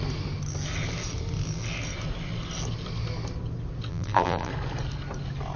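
Spinning reel being cranked, its gears whirring for a couple of seconds, over a steady low rumble. A short sharp knock a little past four seconds in.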